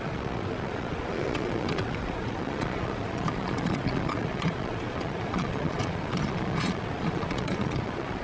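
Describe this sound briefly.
Small metal clicks and clinks of a bolt, nuts and a metal mounting bracket being handled and fitted against an aluminium ladder rail, coming in irregular clusters.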